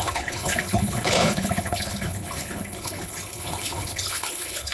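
Water sloshing and splashing in a kitchen sink as hands rinse out the belly cavity of a gutted fish in a tub of water, with one sharper splash about a second in.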